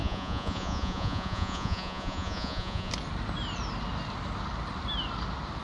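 Low steady outdoor rumble with birds calling in short, thin, falling whistles every second or so; a single sharp click about two and a half seconds in.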